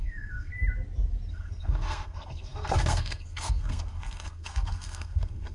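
Rustling and sharp clicks of a clear plastic seedling box being handled, loudest about three seconds in, over a low rumble. A few short bird chirps come about half a second in.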